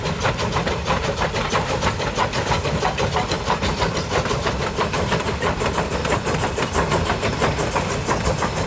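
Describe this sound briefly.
McCloud River Railroad No. 25, a 2-6-2 steam locomotive, working steadily along the track, its exhaust chuffing in a quick, even rhythm.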